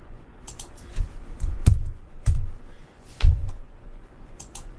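Computer keyboard typing: scattered, irregular keystrokes, with a few heavier key thumps among them.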